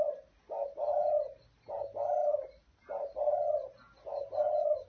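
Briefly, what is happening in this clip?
Caged dove cooing.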